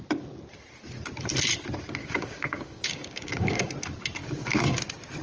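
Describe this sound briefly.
Irregular clicking, rattling and rustling as gloved hands handle a GFCI receptacle and its wires at the wall box.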